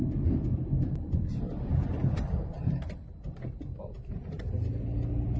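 Car driving along a road, a steady low rumble heard from inside the car, with a few faint clicks.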